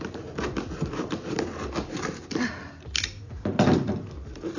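Packing tape being picked at and peeled off a cardboard shipping box: scattered scratchy crackles, with sharp snaps about three seconds in and near the end.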